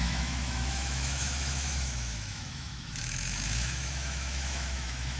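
Six-wheel dump truck's diesel engine running as the truck pulls away. It eases off briefly about halfway through, then pulls again.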